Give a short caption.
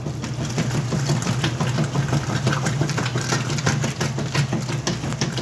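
Whirlpool top-load washing machine filling: water pours into the tub in a steady rush.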